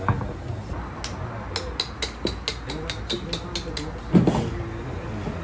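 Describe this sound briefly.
Glassware and crockery clinking and knocking at a café counter.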